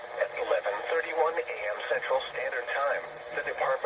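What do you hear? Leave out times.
Automated voice of a NOAA Weather Radio broadcast reading a flood warning, heard through the weather alert radio's small speaker and sounding thin.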